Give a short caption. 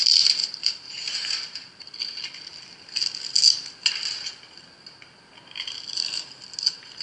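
Knife shaving along a bar of soap scored into a fine grid, so tiny soap cubes crackle and break off onto a pile.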